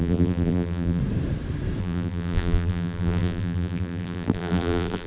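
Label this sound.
wind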